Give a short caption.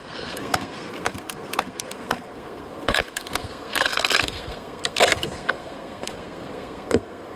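Wooden wedges being hammered into a cedar log to split it lengthwise.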